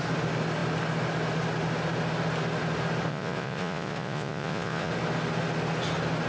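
Box fan running with a steady hum. A short click about five and a half seconds in.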